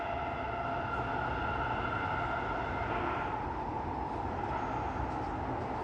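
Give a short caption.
Inside a Kawasaki-Nippon Sharyo C751B metro train running through a tunnel: a steady rumble and rail noise.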